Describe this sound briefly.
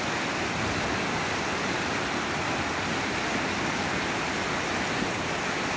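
Whitewater rapids of a fast, rocky river rushing steadily, an even, unbroken wash of water sound.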